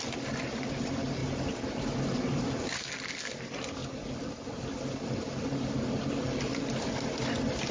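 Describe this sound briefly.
Plastic bag of grated cheese crinkling several times at irregular moments as handfuls are pulled out and scattered over a tray of potatoes. A steady low hum runs underneath.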